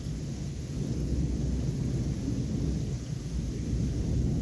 Sound effects > Natural elements and explosions
THUN-Samsung Galaxy Smartphone, MCU Distant Rumble, Distant Heavy Rain Nicholas Judy TDC
A distant thunder rumble and distant rain.